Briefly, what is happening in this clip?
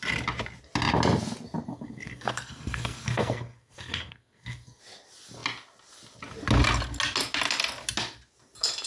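Handling noise from a Partner 410 chainsaw's plastic housing and handle as it is gripped and turned over on a workbench.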